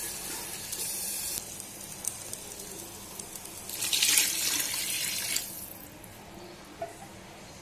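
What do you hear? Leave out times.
Onion-tomato masala sizzling in an oiled pan, with a few knocks of the spoon.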